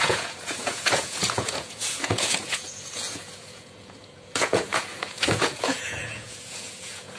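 A cat scrambling and pawing inside a cardboard box: irregular scratching, rustling and knocking of the cardboard. It goes quieter about four seconds in, then a few sharp knocks follow as the cat dives back into the box.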